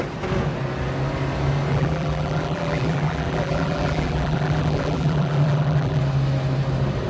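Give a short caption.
Rally car engine heard from inside the cabin while driving, running steadily for stretches, its pitch rising and falling with throttle and gear changes.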